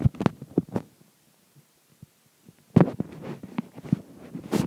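Handling noise from a handheld camera being moved about: soft thumps and rubbing knocks with a few sharper clicks. They come in two flurries, one at the start and a longer one from about three seconds in.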